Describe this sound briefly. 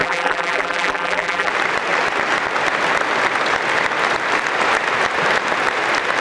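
Steady applause from a large audience clapping.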